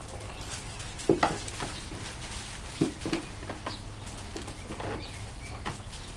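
A litter of 11-week-old Pointer puppies tussling over a tug toy, with short puppy growls and yips several times.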